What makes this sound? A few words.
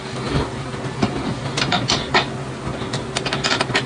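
screws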